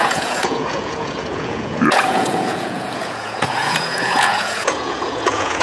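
Stunt scooter wheels rolling on concrete skatepark bowl surfaces, broken by several sharp clacks of the scooter landing and striking the concrete, the loudest about two seconds in.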